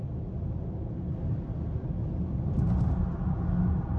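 Steady low rumble of tyre, road and drivetrain noise inside the cabin of a 2023 Lincoln Aviator Black Label on 22-inch wheels, cruising at highway speed under light load. A couple of faint ticks come about three seconds in.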